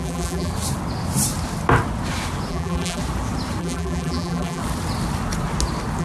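A single sharp tap about one and a half seconds in, from the glitter jar and slime tub being handled, with a faint click near the end, over a low steady hum.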